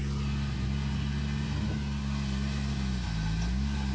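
Off-road vehicle engines running hard under load during a tow recovery of a Land Rover Discovery stuck in sand. The pitch sags and climbs back about three seconds in.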